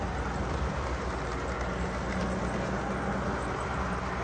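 HO-scale model train running along the track: a steady whir from the locomotive's motor and wheels rolling on the rails.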